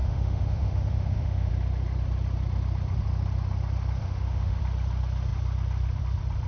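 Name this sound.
engine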